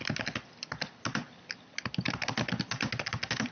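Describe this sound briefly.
Typing on a computer keyboard.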